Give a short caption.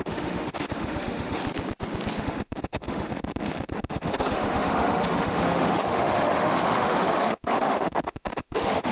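Steady vehicle road and engine noise with wind on the microphone, under a fast, even crackle.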